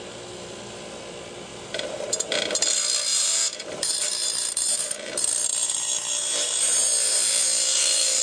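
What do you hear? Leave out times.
Delta 6-inch bench grinder running with a steady hum while a steel lawn mower blade is sharpened against its wheel.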